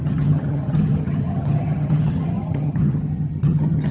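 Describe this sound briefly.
Basketball game in a large indoor hall: the ball bouncing on the hardwood court, with players' and onlookers' voices echoing around it.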